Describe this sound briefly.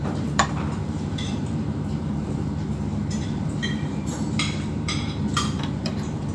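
Cutlery clinking against dishes in scattered light taps, over a steady low hum.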